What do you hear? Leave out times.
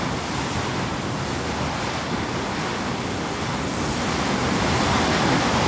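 Wind and sea water rushing past a moving Hurtigruten coastal ship, with wind on the microphone.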